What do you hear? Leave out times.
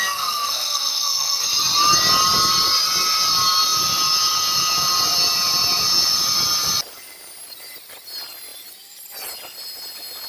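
Handheld DCA electric marble cutter running and cutting a 45-degree miter into a black granite strip, a steady high whine that sags slightly as the blade bites.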